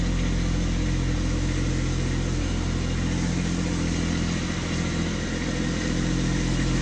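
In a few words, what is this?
tractor engine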